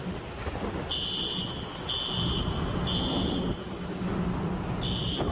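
Fire alarm beeping a single high tone in groups of three with a pause between groups, the temporal-three evacuation pattern. Underneath is the steady rush of hurricane wind and driven rain blowing through the parking garage.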